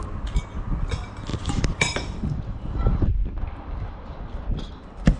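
Metal spoon and fork clinking and scraping against a ceramic plate while eating, a handful of separate clinks over a low rumble.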